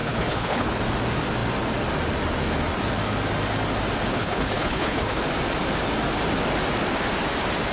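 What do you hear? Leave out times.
Starship SN10's Raptor rocket engine firing through its landing burn.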